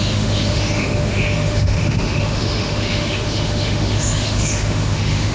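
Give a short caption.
Fish frying in hot oil in a wok over a wood fire, an even sizzle.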